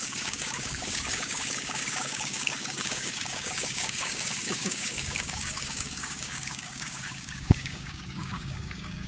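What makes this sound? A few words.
fountain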